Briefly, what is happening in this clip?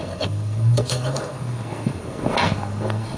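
Irregular knocks, clicks and rattles of dashboard panels and wiring connectors being handled and pushed into place under a car's dash, coming in several short clusters with quiet gaps between.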